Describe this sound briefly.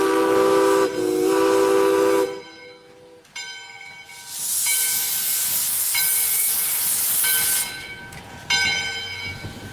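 Steam locomotive No. 40, a 2-8-2, getting under way.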